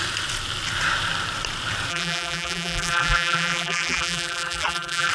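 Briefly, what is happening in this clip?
Bicycle rolling along a rough, patched asphalt street: steady tyre and road noise broken by frequent irregular clicks and rattles as the bike goes over bumps.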